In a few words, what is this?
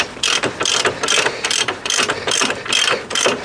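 ratchet spanner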